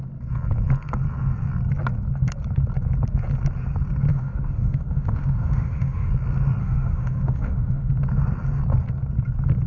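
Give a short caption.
Mountain bike riding fast on dirt singletrack: steady wind rumble on the microphone and tyre noise, with scattered sharp clicks and rattles as the bike goes over bumps.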